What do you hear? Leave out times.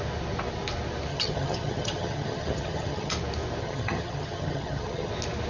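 Close-miked mouth sounds of eating fries by hand: soft chewing with a few sharp, wet smacks of lips and fingers.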